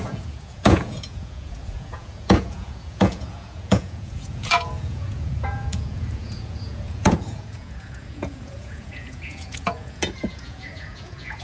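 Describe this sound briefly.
Cleaver chopping raw chicken on a wooden chopping block.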